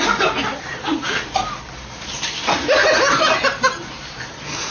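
A group of people laughing and snickering in short bouts, with the odd half-spoken word among them.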